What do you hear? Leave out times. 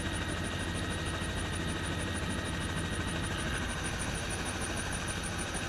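Bell helicopter running steadily, heard from inside the cabin: engine whine and rotor with a fast regular pulse.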